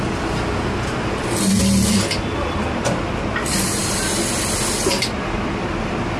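Industrial single-needle sewing machine stitching in short runs, the loudest about one and a half seconds in.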